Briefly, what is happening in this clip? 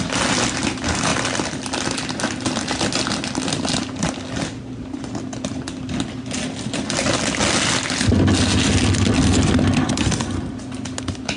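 Clear plastic popcorn bag crinkling and rustling as it is handled and tipped up to shake the last popcorn out.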